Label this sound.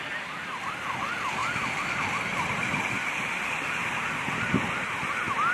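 siren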